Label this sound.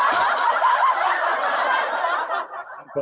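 laughter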